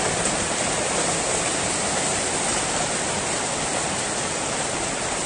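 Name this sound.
hiss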